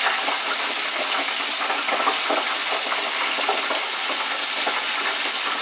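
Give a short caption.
Battered tempura mushrooms frying in hot oil in an electric deep fryer: a steady sizzle, with small crackles and pops scattered through it.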